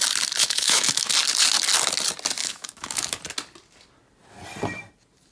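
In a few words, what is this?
card pack wrapper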